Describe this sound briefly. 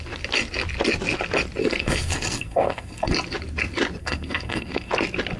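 Close-miked chewing and crunching of crispy fried cheese balls, with wet mouth sounds.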